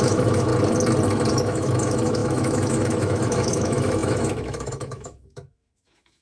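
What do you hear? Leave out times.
Bench pillar drill running, its twist bit cutting into a solid steel block and throwing off swarf, with a steady motor hum under the cutting noise.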